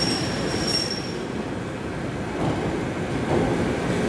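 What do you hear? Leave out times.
Toyama Chiho Railway 14760-series electric train pulling slowly into a platform.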